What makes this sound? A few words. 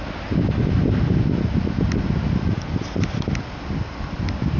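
wind noise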